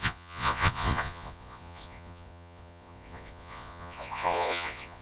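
Water splashing and sloshing as a bass is released by hand into shallow lake water: a few sharp splashes about half a second in, and a longer slosh near the end.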